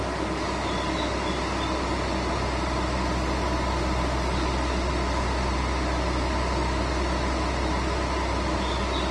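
Steady low hum of a local electric train standing at a station, heard from inside the passenger car, with a few faint high chirps about half a second in and again near the end.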